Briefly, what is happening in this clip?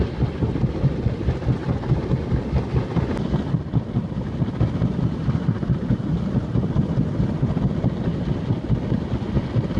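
Crashed helicopter's engine still turning with its rotor blades broken off: a steady low rumble with a rapid, regular thumping.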